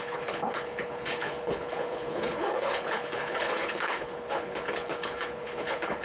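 Paper rustling and crinkling in quick irregular crackles as sheets of white wrapping paper are handled and pulled out of a gift package, over a steady faint hum.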